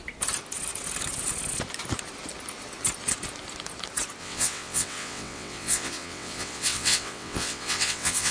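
Sharp woodworking chisel scraping and clicking against the engine block's water pump mounting face, chipping off old hardened gasket remnants. Irregular scrapes and sharp clicks, with longer rasping strokes about half a second in and near the end.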